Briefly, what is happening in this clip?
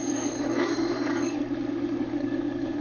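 Craftsman Utility Sharpener's electric motor running with a steady hum while a steel chipper-shredder blade is ground on its wheel.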